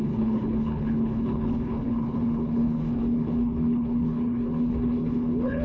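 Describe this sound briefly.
Boat engine running under way, a steady loud drone whose pitch creeps up slightly.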